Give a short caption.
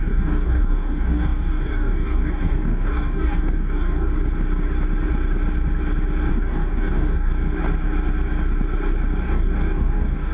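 Motorboat engine running steadily at speed while towing a water skier, with no change in pitch or level.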